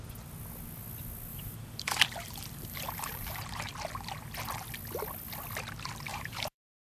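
A splash about one and a half seconds in as a redear sunfish goes into shallow pond water, then hands sloshing and splashing in the water with small drips and trickles. The sound cuts out abruptly near the end.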